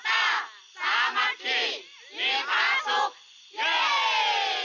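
A group of people shouting a slogan together, with raised fists: a run of short shouts, then one long drawn-out shout about three and a half seconds in.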